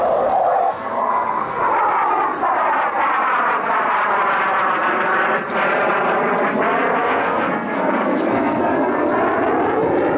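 CF-188 Hornet's twin General Electric F404 turbofans, loud and continuous as the jet flies past, with a sweeping, phasing sound that drops in pitch toward the middle as it passes closest and rises again after.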